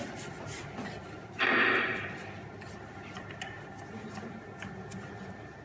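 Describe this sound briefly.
Wooden rolling pin working puff pastry dough on a floured granite counter: a low rubbing of the rolling strokes.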